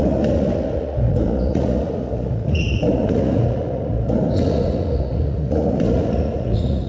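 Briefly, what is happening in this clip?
Racketball rally: the ball knocks repeatedly off the rackets, the walls and the floor, in a large echoing court, with short high squeaks of shoes on the wooden floor between the hits.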